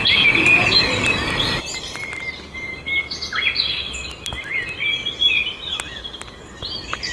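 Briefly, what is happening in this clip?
Small birds chirping and twittering, many quick overlapping calls and rapid trills.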